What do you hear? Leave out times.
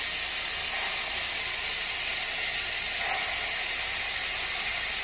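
Compressed air hissing steadily out of the release valve on a Handy S.A.M. 1200 air lift table, emptying its big airbag as the table lowers.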